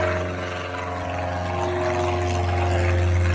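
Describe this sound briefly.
Cessna 172's engine and propeller at full takeoff power as it climbs out and passes by, a steady drone whose pitch slowly falls, over a constant low hum.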